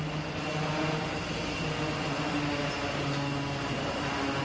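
Steady machinery noise from a fish-processing line, with a low hum that steps between two pitches.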